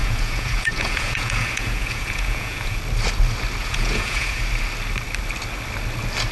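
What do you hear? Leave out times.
Rowing eight under way: water rushing along the hull and off the blades, with wind buffeting the microphone as a steady low rumble. A few sharp clicks from the oars turning in their gates.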